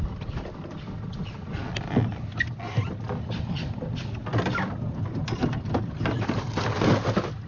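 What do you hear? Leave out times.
A hooked fish thrashing and splashing at the water's surface beside a small boat while the angler cranks a spinning reel. A steady low hum runs underneath, and sharp splashes come irregularly all through.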